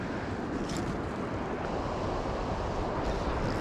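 Shallow creek water rushing steadily over stones.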